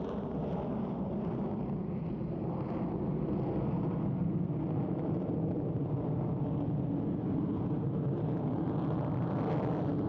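Grumman F-14 Tomcat's twin afterburning turbofan jet engines at full afterburner during a wave-off climb with gear and hook down. The sound is a loud, steady jet rumble.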